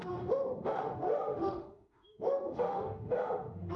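Dog barking repeatedly and loudly, with a short break about two seconds in.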